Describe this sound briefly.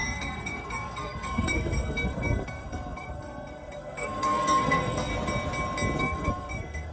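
Diesel locomotive hauling a passenger train slowly past, its engine rumbling and wheels running on the rails.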